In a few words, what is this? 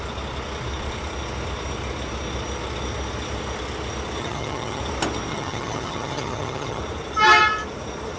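vehicle horn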